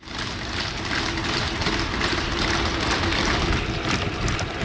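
A team of Boston Dynamics Spot robot dogs towing a box truck: a steady mechanical running noise with a constant hum, scattered with many quick small clicks and taps. It starts abruptly just after the cut.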